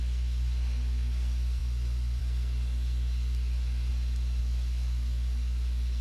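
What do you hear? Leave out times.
Steady low electrical hum, like mains hum picked up by the recording chain, with a faint hiss and nothing else.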